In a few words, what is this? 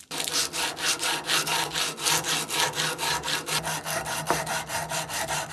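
sandpaper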